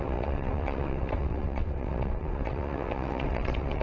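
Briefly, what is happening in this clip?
Steady rumble of a vehicle driving.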